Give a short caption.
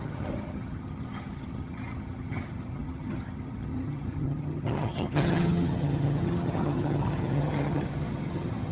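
Diesel engines of an excavator and a concrete mixer truck running steadily during a concrete pour, a low, even hum with slight shifts in pitch.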